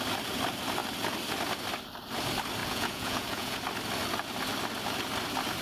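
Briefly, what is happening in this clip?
Small go-kart engine running hard, driving a paddle wheel that churns the water and throws up spray; the wheel is geared too high and spins too fast.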